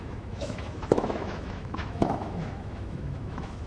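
Tennis ball struck by rackets during a rally: sharp single pops about a second in, about two seconds in and again at the end, over a steady low background of the crowd and court.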